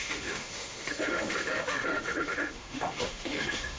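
Metal ladle scraping and clinking against a kadhai as pieces of bhakuswa are turned in hot oil, with a light sizzle of frying. The scraping is busiest about a second in, with a thin squeak as the ladle drags along the pan.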